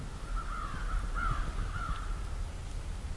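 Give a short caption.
Crows cawing.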